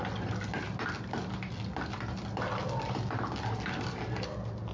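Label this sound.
frying mustard seeds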